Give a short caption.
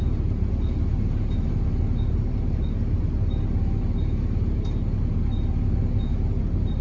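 Double-decker bus heard from its upper deck: a steady low engine and road rumble.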